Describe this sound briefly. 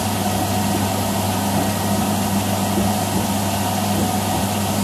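Bendix front-loading washing machine on its wash, the drum turning a load of laundry in water, with a steady motor hum.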